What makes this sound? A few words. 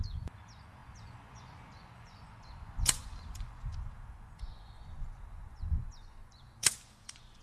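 air rifle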